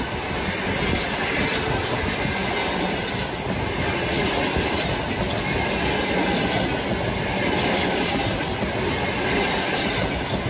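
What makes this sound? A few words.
passenger train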